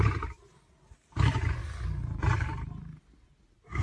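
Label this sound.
big cat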